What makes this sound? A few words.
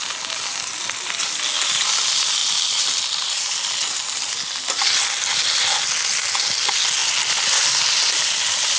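frying food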